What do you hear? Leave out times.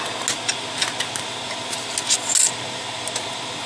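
A few faint clicks and crackles from the thin plastic flex-circuit strip of a Vaisala RS92 radiosonde's sensor being bent between the fingers.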